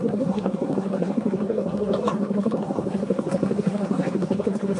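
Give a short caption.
A steady, unchanging mechanical hum, like an engine running at a constant speed.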